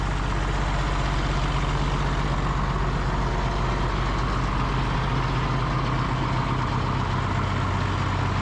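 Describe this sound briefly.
Schlüter Super 1250 VL tractor's six-cylinder diesel running steadily while it drives the vacuum pump of a slurry tanker filling through its suction hose.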